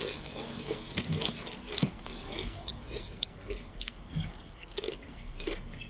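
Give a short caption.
Crisp potato chips, Calbee Honey Butter, being bitten and chewed, with many irregular sharp crunches throughout.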